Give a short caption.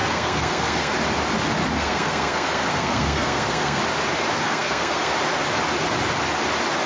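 Steady rain falling, an even hiss that holds at one level throughout.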